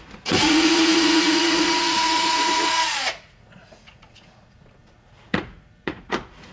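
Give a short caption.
Power drill-driver backing out two quarter-inch screws from a dishwasher's sump cover.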